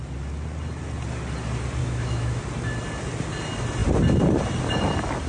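Brightline passenger train coaches rolling past close by: a steady rushing rumble of wheels on rail that slowly grows louder, with a faint high-pitched squeal. About four seconds in, a brief loud buffet of wind on the microphone.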